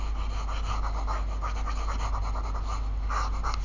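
Stylus scrubbing across a drawing tablet's surface as on-screen working is erased, a steady fine scratchy rubbing, over a constant low electrical hum.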